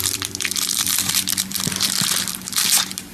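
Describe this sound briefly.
Clear plastic wrappers crinkling in irregular bursts as hands handle and squeeze bagged foam squishies, with an occasional sharp click.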